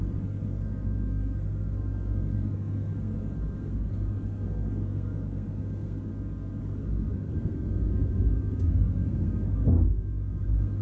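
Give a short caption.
Siemens Desiro ML electric multiple unit standing at a platform.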